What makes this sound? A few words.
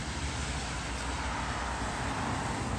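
rain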